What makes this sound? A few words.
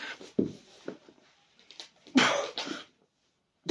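breathing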